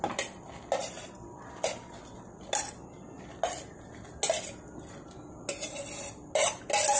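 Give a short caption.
Steel spoon clinking and scraping against a stainless steel bowl and saucepan as washed rice flakes are pushed out into boiled milk.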